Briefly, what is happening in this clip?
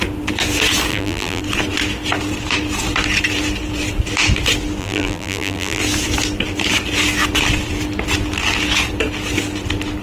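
A sheet of paper being folded and creased by hand: irregular short rustles and scrapes as fingers run along the folds to press them flat.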